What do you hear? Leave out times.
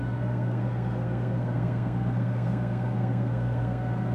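Cabin noise inside a 500 series Shinkansen pulling into a station: a steady low hum and rumble with several slowly falling whines as the train slows.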